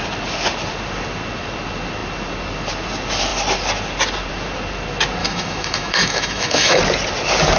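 A leather knife sheath being handled: a sharp snap a little past five and a half seconds in as the press-stud retention strap comes undone, then a short rustling scrape of leather as the knife is drawn from the sheath, among soft handling clicks.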